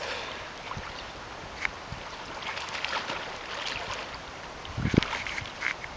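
Splashing of a pudelpointer puppy and a man swimming through a shallow river, over the wash of flowing water, with a louder thump about four and a half seconds in.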